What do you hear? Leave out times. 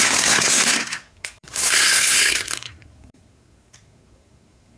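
Loose Lego pieces poured out of plastic bags, clattering onto a Lego baseplate in three bursts.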